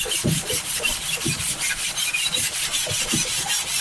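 Cast-iron sole of an Ohio No. 102 block plane being lapped on wet wet/dry sandpaper: a steady gritty scrubbing made of quick, even back-and-forth strokes, several a second.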